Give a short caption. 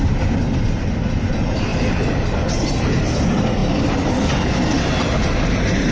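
Intermodal freight cars rolling past close by: a steady rumble of steel wheels on rail with clickety-clack over the rail joints and a few sharp knocks.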